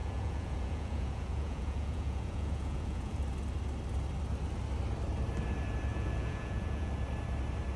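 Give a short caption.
Steady, loud low engine rumble of a vehicle under way, with a constant rushing noise over it.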